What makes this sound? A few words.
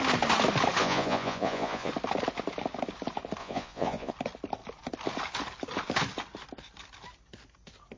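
horse hooves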